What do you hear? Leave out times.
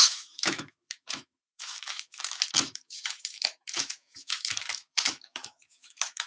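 Foil and cellophane trading-card pack wrappers crinkling in irregular bursts as the packs are handled, separated and stacked, with a few dull thuds as packs are set down.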